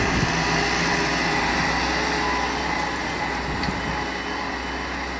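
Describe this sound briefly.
Massey Ferguson 385 tractor's Perkins diesel engine running steadily under load while pulling a disc harrow, growing slowly fainter as the tractor moves away.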